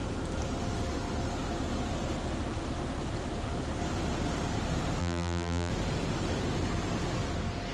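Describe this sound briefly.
Steady rush of white water from a mountain stream and waterfall, an even noise with no breaks.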